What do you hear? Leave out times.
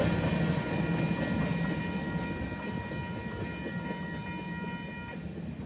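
Covered hopper cars of a freight grain train rolling past with steady wheel rumble and clickety-clack on the rails.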